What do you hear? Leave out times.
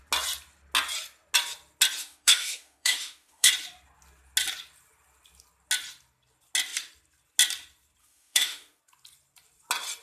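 A spatula stirring octopus and squid sambal in a pan.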